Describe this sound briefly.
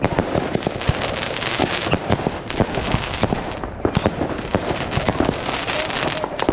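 A continuous barrage of fireworks.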